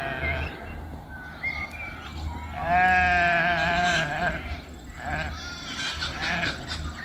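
Ewe and lamb bleating as the ewe searches for her lamb: long wavering bleats, the loudest about three seconds in and another near the end, with fainter calls between.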